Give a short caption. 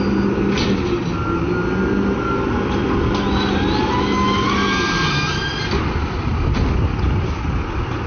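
Rear-loader garbage truck's diesel engine idling.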